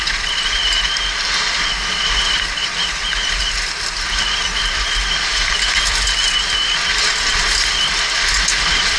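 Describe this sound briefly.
Mountain bike rolling fast down a loose gravel and stone trail: a continuous rattle of tyres and frame over the stones, with frequent sharp knocks from rocks, over a low rumble.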